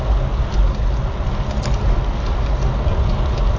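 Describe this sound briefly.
Wind rushing over the microphone of a camera on a moving bicycle, a steady low rumble.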